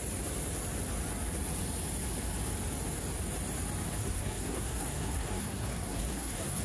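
Loud, steady roar of jet aircraft noise on an airport apron, unchanging throughout.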